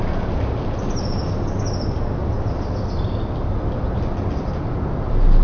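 Outdoor ambience of steady wind rush with small birds chirping in short high notes now and then. Near the end a gust buffets the microphone with a brief low rumble.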